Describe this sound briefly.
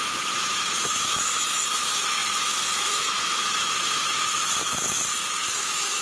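Band saw running steadily with a high, even whine, its blade sawing short acacia logs into boards.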